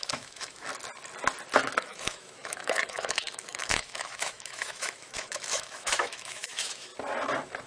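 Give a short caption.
Plastic shrink wrap being picked at and torn off a sealed box of baseball trading cards: continuous irregular crinkling and crackling with sharp snaps.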